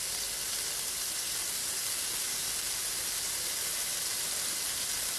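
Butter sizzling as it melts in a hot wok, a steady, even hiss ready for sautéing.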